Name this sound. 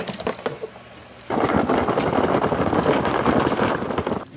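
water pour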